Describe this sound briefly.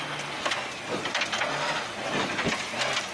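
Rally car engine heard from inside the cabin, running at low revs through a tight square-left corner, with scattered sharp clicks and knocks.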